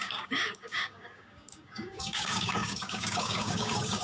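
Water poured from a plastic bottle into the side inlet of an air cooler's water tank, a steady splashing stream that starts about halfway through. A few short knocks and handling sounds come before it.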